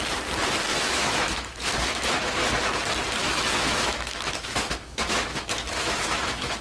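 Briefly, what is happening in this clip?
A black plastic mailer bag and clothes packed in clear plastic bags rustling and crinkling as hands rummage inside and pull the items out, an irregular, continuous crackle that eases off briefly a few times.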